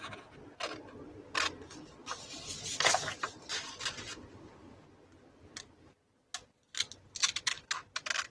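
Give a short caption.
Scissors cutting through a sheet of paper.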